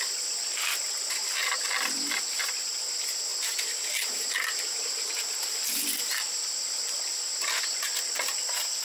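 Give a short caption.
Steady high-pitched insect chorus, with scattered clicks and knocks over the first two-thirds.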